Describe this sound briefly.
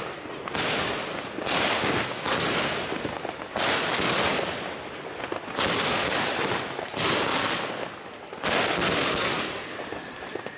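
Pangu Fireworks 'Juicy Heaven' consumer cake firing.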